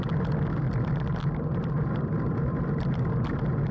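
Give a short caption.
Steady wind rushing over the microphone of a camera mounted on a road bicycle riding at about 16 mph, with a constant low hum and scattered clicks and rattles from road vibration.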